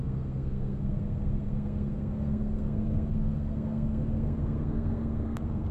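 Car's engine and road noise heard from inside the cabin as it drives along, a steady drone with one sharp click near the end.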